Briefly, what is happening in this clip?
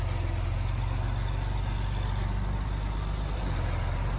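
Diesel engine of heavy earthmoving machinery running steadily with a deep low drone.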